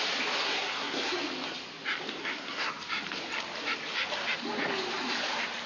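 Small dog panting in a quick run of short breaths, with a low whimper.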